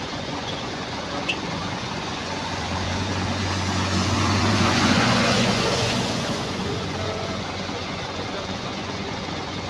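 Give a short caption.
A light truck drives past close by.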